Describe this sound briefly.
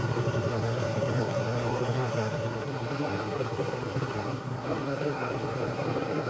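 Metalworking lathe running while an insert parting-off tool cuts through a spinning metal bar.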